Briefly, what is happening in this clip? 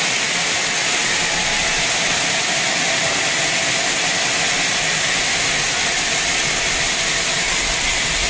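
Steady din of sawmill machinery running in a timber mill hall: saws and their drives going without a break, heaviest in the high, hissy range.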